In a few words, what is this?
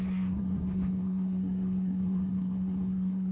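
outboard motor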